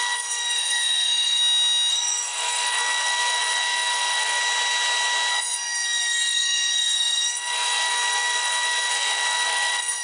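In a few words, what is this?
router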